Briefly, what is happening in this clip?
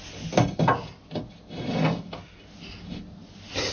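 Irregular rubbing, scraping and knocking as a bracket is handled and worked into place against the boat's hull beside the engine, with a low steady hum underneath.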